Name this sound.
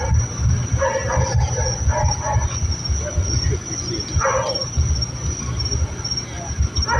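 calls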